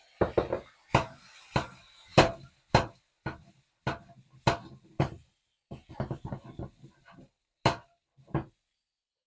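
A utensil knocking and scraping against a wok as stir-fried whitebait is tossed: an irregular run of sharp knocks that stops about eight and a half seconds in.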